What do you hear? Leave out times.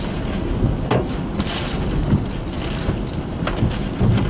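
Tornado-driven heavy rain and wind lashing a car, heard from inside the cabin, with many sharp taps of rain and debris striking the body and windshield.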